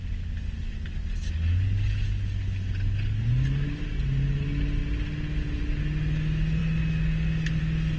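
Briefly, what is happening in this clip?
Straight-piped C4 Corvette V8 under way, heard from inside the cabin.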